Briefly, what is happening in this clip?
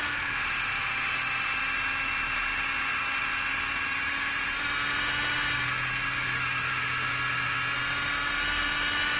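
MJX F645 RC helicopter's electric motors whining in flight, picked up close by its onboard camera.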